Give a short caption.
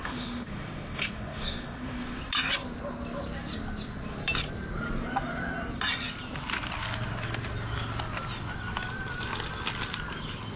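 Rural morning outdoor ambience with a rooster crowing.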